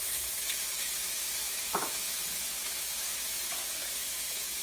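Black beans and garlic sizzling steadily in a hot pan, with one sharp knock about two seconds in.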